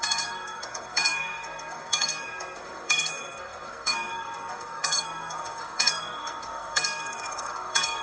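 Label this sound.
crossing bell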